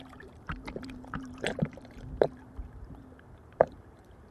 3 channell recording: a pair of small omnis between stones at lakeshore and geophone on the biggest stone